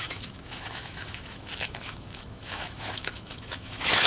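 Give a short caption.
Fabric strip rustling in irregular bursts as it is wrapped tightly round a ring-shaped purse handle.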